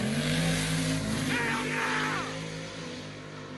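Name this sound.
car engine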